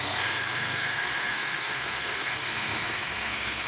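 Air-powered coolant vacuum-fill tool hissing steadily as compressed air runs through it, pulling a vacuum on the drained cooling system, with a high whistle over the hiss for about two seconds in the first half.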